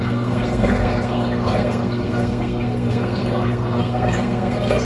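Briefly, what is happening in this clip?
Aquarium water trickling and splashing steadily, typical of a tank's filter return, over a steady low hum from its pump.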